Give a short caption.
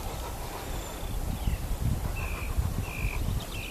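Outdoor field ambience.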